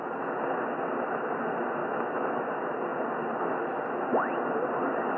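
Yaesu FTDX101MP transceiver receiving on 160 metres in lower sideband: steady band noise and static through the receiver's narrow voice passband, with no station audible. A little after four seconds in, a short rising whistle sweeps up as the tuning passes across a carrier.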